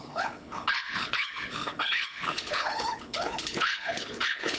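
Miniature Pinschers yipping and whining excitedly, mixed with a quick clatter of clicks and knocks.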